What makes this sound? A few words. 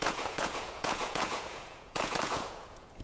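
pistol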